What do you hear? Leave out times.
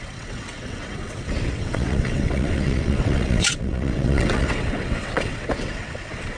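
Mountain bike rolling over a snow-covered trail.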